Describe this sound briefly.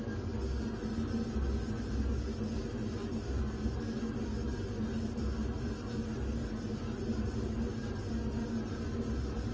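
Laser engraver running while its head sweeps back and forth, raster-engraving a photograph: a steady mechanical hum with an uneven low pulsing underneath.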